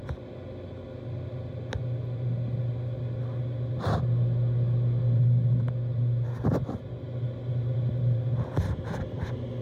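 Intertherm mobile home gas furnace running with its burner lit: a steady low rumble of the flame and inducer, broken by a few brief knocks.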